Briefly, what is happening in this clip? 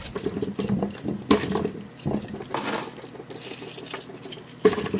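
Coarse sea salt pattering and hissing down onto green plums in a glazed earthenware jar, with irregular knocks and clicks as plums are dropped onto one another against the jar.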